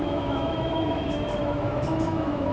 Soundscapes > Urban
Loud India (Gita Bhavan Ashram)
Sound recorded in India where I explore the loudness produced by human activity, machines and environments in relation with society, religion and traditional culture.
bells, Hindu, Hinduism, Temple, Yoga